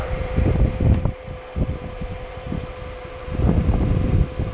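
Wind buffeting a GoPro's microphone in irregular gusts of rumble, over a steady high hum, with a small click a little after half a second in.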